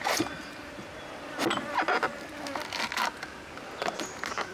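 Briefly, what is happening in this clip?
A cleaver chopping into a green coconut's husk: about twenty sharp chops at irregular spacing.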